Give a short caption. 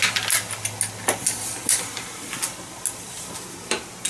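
Scattered metallic clicks, taps and rattles of hands and tools working at a metal ceiling fan mounting bracket and its wires.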